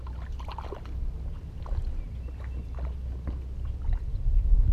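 Small splashes, trickles and drips of lake water as a hand dips and rinses beside a kayak, a little louder near the end.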